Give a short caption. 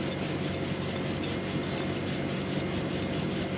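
Rolling pin rolling out floured dough on a marble counter.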